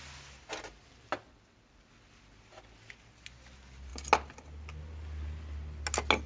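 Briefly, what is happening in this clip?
A metal spinning-reel spool and scrap-wood blocks being handled and set down on a wooden tabletop.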